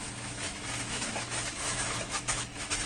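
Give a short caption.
Kitchen scissors snipping through napa cabbage kimchi.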